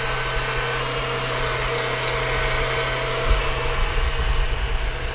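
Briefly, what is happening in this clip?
Kubota MX5800 compact tractor's diesel engine running steadily, its sound swelling and easing as the grapple loader is worked, with a few sharp clicks.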